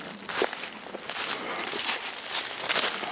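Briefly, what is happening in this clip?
Footsteps crunching through dry leaf litter, an irregular series of rustling crunches.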